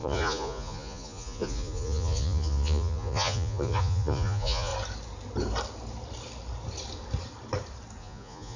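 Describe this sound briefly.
Wooden spatula stirring diced chicken in a nonstick frying pan: irregular scrapes and knocks against the pan, over a faint sizzle of frying oil.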